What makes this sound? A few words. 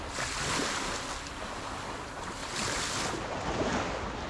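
waves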